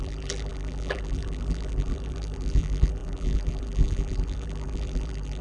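Steady low electrical hum and background noise of the recording, with a few short soft low thumps through the middle and two brief faint falling sounds near the start.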